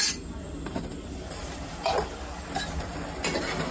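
A few sharp metallic clinks, a second or so apart, as an aluminium pot lid is lifted off and handled.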